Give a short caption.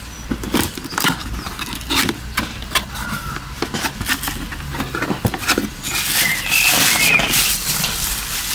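Cardboard box and bubble wrap being handled, rustling and crinkling irregularly, with scattered sharp crackles.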